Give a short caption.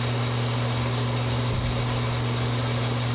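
Harbor Freight horizontal metal-cutting bandsaw, driven by a 1/3 hp electric motor, sawing through half-inch black steel gas pipe. A steady motor hum runs under the even rasp of the blade cutting the steel.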